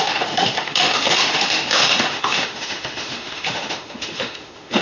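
Paper flour bag crinkling and rustling as it is handled and folded down, dense crackling for the first three seconds or so, sparser after, with a sharp crackle near the end.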